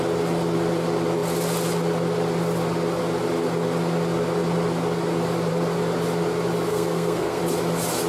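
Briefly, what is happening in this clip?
Steady hum of a running machine, such as a fan or motor, under a few brief soft swishes of a tack cloth wiped over a plastic bumper cover.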